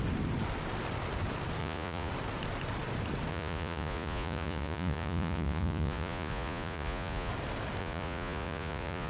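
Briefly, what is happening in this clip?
Steady rushing of floodwater from an overflowing stream pouring across a yard and driveway, with a few short low rumbles of wind on the microphone.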